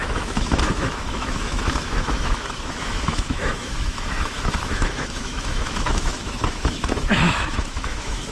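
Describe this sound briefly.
Mountain bike riding fast down rocky dirt singletrack. The knobby tyres crunch and chatter over rocks and roots, and the bike rattles with a dense stream of small knocks.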